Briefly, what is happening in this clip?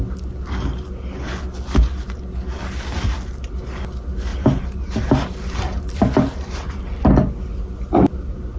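A silicone spatula and a metal spoon stirring a dry mix of protein powder, oats and nuts in a ceramic baking dish: scattered knocks and scrapes against the dish.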